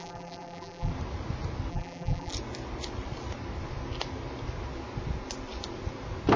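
Steady hiss with a few faint clicks, then one louder, sharp knock a little before the end.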